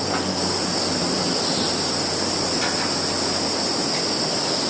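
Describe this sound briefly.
A chorus of field insects, mainly crickets, chirring on without a break at a high pitch, with a few faint clicks scattered through it.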